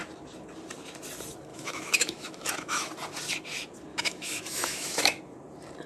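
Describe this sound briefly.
A paperboard gift box being worked open by hand: cardboard rubbing and scraping, with scattered short scratches and clicks, as its inner drawer is slid out.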